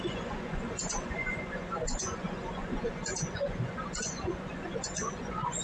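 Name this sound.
computer mouse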